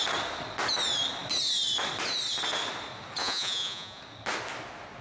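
Firecrackers going off: six sharp bangs about a second apart. Each of the first five is trailed by a short whistle falling in pitch, and the last is a lone crack near the end.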